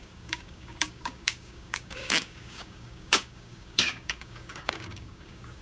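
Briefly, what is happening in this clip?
Irregular clicks, knocks and light clatter of hard tool parts being handled.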